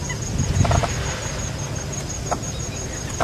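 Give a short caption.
Outdoor wetland ambience with birds calling: many short chirps and quick downward-sweeping whistles, over a steady high-pitched rapid trill and a low rumble.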